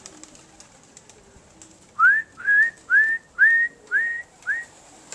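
A person whistling six short rising notes in quick succession, about two a second, a whistle call to bring homing pigeons down into the loft.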